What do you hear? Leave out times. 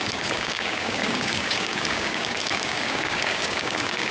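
Light rain falling steadily: a faint, even hiss dotted with many small drop ticks.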